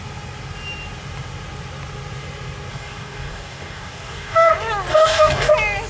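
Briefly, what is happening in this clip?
A Land Rover's engine running at low speed as it crawls down a slickrock slope, a steady low drone.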